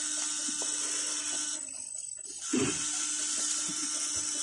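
Homemade electric fishing shocker, a backpack battery and inverter wired to two probe rods, buzzing steadily while switched on. It cuts out for about a second midway, then comes back on.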